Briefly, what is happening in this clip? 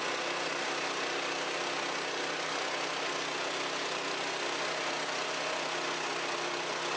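Woodland Mills HM130 Max bandsaw sawmill's gas engine running wide open while the band blade cuts through a black walnut log, with a strong high hiss over the engine.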